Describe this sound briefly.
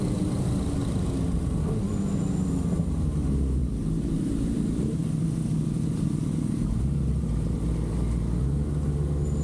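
Kawasaki ZX-6R inline-four engine.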